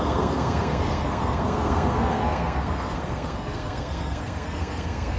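A car passing on the street alongside, its engine and tyre noise swelling to a peak about one and a half seconds in and then fading, over a steady low rumble of city traffic.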